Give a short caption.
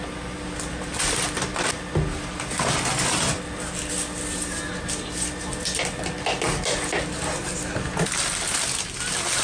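Irregular crinkling and rustling with sharp light clicks, as of objects or packaging being handled, coming in uneven bursts over a faint steady hum.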